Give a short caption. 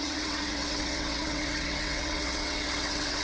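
JLMF-V800 wood sawdust machine running steadily: a loud, constant mechanical hum with a steady whine.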